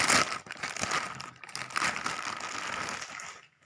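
Thin clear plastic packaging bag crinkling and rustling in the hands as a bra is pulled out of it, in several louder surges. The crinkling stops shortly before the end.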